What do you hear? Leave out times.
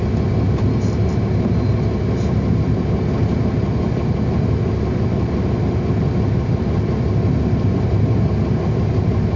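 Inside a 2010 NABI 416.15 transit bus under way, its Cummins ISL9 diesel and ZF Ecomat automatic transmission giving a steady low rumble.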